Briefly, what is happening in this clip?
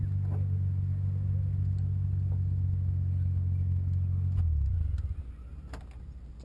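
Nissan Skyline R33 GTS-t's turbocharged RB25DET straight-six idling steadily at a standstill.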